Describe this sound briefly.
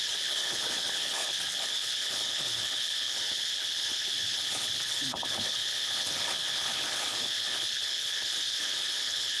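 Steady forest insect chorus, a continuous high-pitched drone at an even level.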